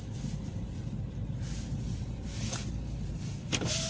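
Steady low rumble of a car driving, heard inside the cabin. About three and a half seconds in there is a click, and the electric side window starts winding down with a steady motor whine.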